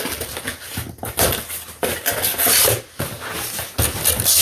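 Cardboard shipping box opened and unpacked by hand: flaps folding back and packing paper rustling, with irregular knocks and scrapes.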